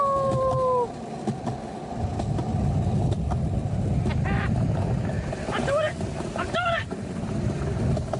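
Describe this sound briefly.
Skateboard wheels rumbling over pavement on a fast ride.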